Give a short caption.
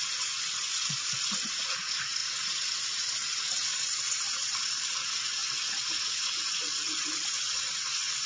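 Bathroom sink tap running steadily into the basin, with a toilet brush being scrubbed around the wet sink under the stream.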